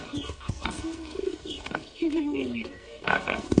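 A small pig grunting in a run of short calls that rise and fall in pitch.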